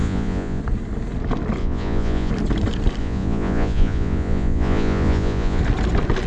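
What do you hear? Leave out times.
Mountain bike descending a rough trail, heard from a bike-mounted action camera: wind buffeting the microphone, tyres on dirt and the bike clattering over bumps in many short knocks.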